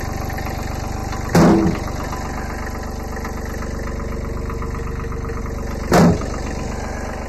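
1981 Kubota B7100 HST diesel compact tractor, a small three-cylinder diesel, idling steadily. Two loud knocks cut across it, about one and a half seconds in and again near the end, from firewood being dropped into the tractor's loader bucket.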